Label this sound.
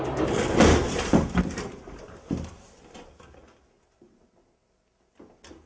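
door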